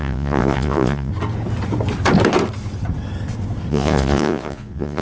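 Putty knife scraping rust and caked debris off the underside of a lawn mower deck in several irregular strokes, with a few knocks, the loudest about four seconds in.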